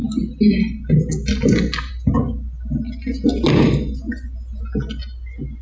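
Footsteps and knocks on a stage and podium, with one loud thump about three and a half seconds in, over a low steady hum.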